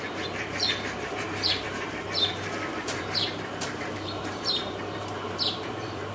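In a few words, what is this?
bird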